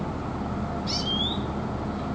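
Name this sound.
greenfinch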